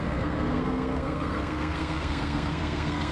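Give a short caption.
Motorcycle engines running at a steady, held throttle while riding, with wind rushing over the microphone.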